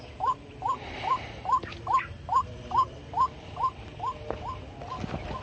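White-breasted waterhen calls played from a small Bluetooth speaker as a hunting lure: short rising notes repeated evenly, about two and a half a second, growing fainter near the end.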